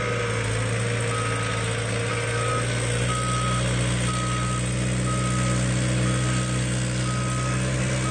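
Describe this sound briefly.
Caterpillar skid-steer loader's diesel engine running hard while it works dirt on a steep slope.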